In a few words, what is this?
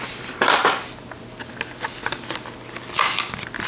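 plastic packaging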